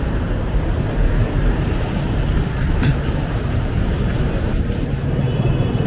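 Steady traffic noise from cars and motorbikes on a rain-wet city street, mostly a low rumble, with a brief click about three seconds in.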